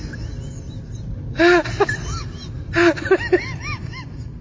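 A small puppy crying in bouts of short yelping whines, each cry rising and falling in pitch, over a steady low background rumble.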